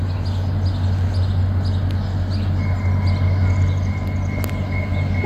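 Approaching VIA Rail F40PH diesel locomotive, a steady low drone; near the end its air horn starts to blow.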